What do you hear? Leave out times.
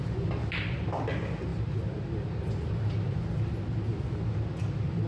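A pool shot.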